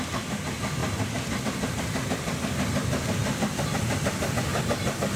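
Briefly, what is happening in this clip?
Narrow-gauge steam locomotive, the 1945 Franco-Belge 0-4-0 tank engine, hauling a train past at close range.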